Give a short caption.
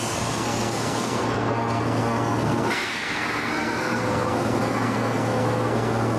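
Osaka Metro Midosuji Line subway train pulling out of an underground station.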